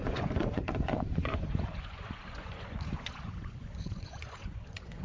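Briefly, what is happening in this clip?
Wind buffeting the microphone over water splashing and sloshing against a fishing kayak's hull, with scattered knocks and rattles.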